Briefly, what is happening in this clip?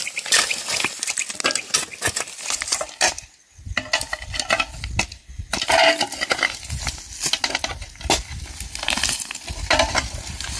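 Irregular knocks and clinks of hard objects being handled.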